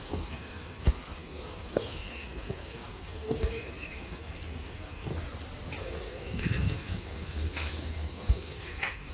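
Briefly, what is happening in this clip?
Steady high-pitched insect chorus in a tropical forest, with a few faint short calls and soft knocks mixed in.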